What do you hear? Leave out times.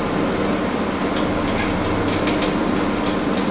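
Steady mechanical hum.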